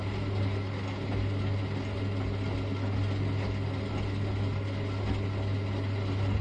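Early-1970s V-Zug Adora 4 washing machine running: a motor inside it gives a steady low hum, which cuts off suddenly about six seconds in.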